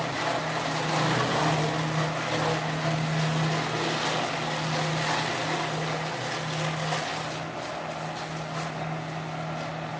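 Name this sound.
bowl cutter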